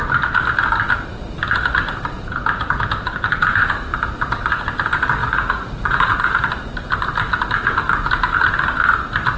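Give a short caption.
Typing on a computer keyboard.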